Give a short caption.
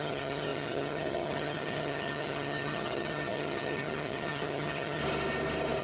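Borewell drilling rig running steadily as it drills: a loud, even machine din with a stack of steady engine tones and no change in pitch or level.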